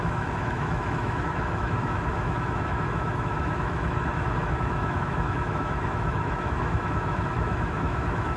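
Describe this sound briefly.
Electric stand mixer motor running, mixing a flour-and-water cookie dough.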